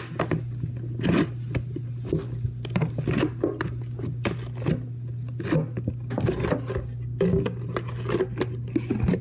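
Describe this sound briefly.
Sticky borax slime being worked by hand and scraped off the sides of a clear bowl: irregular wet crackles, tearing and squelching sounds with taps against the bowl, over a steady low hum.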